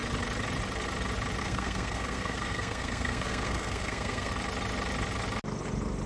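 Scania R450's 13-litre inline-six diesel engine idling steadily, heard close up in the open engine bay. A little before the end the sound changes abruptly: the higher tones drop away and a duller low running carries on.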